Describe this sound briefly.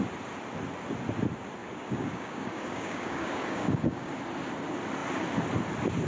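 Wind buffeting the microphone in irregular gusts over the steady wash of rough sea and surf.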